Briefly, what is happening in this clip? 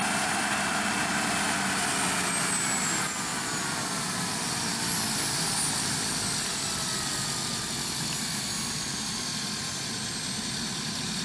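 JetCat PHT3 turboshaft turbine of a 1:4 scale Vario EC145 RC helicopter running steadily with its rotor turning.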